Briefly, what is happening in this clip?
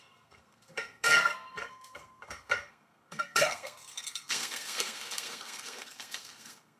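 Washing up at a kitchen sink.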